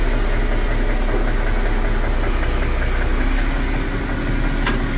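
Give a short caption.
Massey Ferguson 1135's six-cylinder diesel engine idling steadily, heard from inside its noisy cab.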